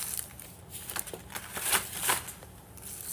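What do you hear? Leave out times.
Close, irregular rustling and crunching of scattered items being handled and gathered up from a floor, with several louder crackly bursts.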